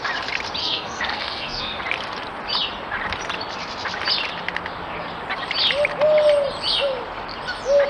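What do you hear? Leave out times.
Small garden birds singing and chirping: many quick, high notes and trills overlapping.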